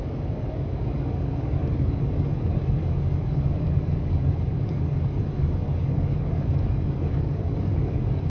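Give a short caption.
Steady low rumble of a car being driven on city roads.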